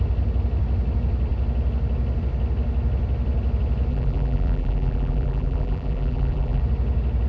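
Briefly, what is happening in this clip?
Cat D11T bulldozer's C32 V12 diesel engine idling steadily, a low rumble heard inside the cab.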